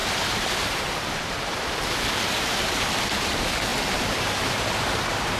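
Steady rush of a small creek tumbling over rocks in a low cascade, an even sound of running water.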